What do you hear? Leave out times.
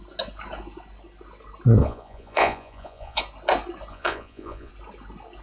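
Scattered sharp clicks and one dull knock from a tool working at the cheap tablet's plastic casing and edge piece.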